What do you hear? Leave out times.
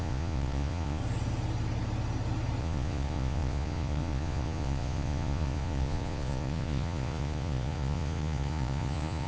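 2013 Nissan Altima's 2.5-litre four-cylinder engine idling steadily, heard at the exhaust tailpipes as an even low hum.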